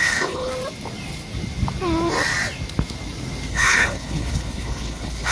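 Domestic chickens calling in short bursts, four calls about a second and a half apart, with a single sharp click in the middle.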